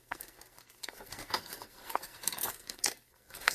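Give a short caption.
Plastic model-car parts handled by hand.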